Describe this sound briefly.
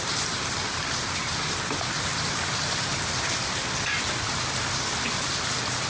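Steady rain falling on a garden.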